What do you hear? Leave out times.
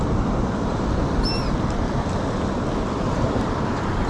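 Steady wind and sea-water noise on the action camera's microphone from a kayak on choppy water.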